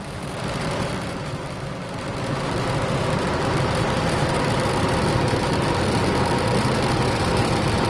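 Engine noise from a Falcon 9's nine first-stage engines during ascent: a steady, rough rumble with no distinct tones. It swells about two to three seconds in and then holds.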